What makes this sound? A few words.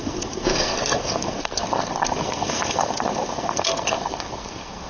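pot lid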